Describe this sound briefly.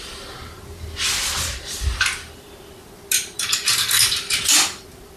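Small clicks and taps of hands handling a plastic put-put boat toy while fitting its lit candle in place.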